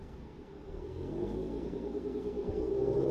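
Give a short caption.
A 2015 Infiniti Q50's engine accelerating as the car drives off.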